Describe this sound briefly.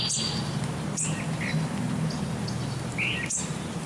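High bird-like chirps and short trills over a low steady hum.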